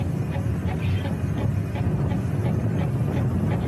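Riding on a Spark Cycleworks Bandit Adventure e-moped: a steady low rumble of wind and tyre noise, with a regular light ticking about three or four times a second.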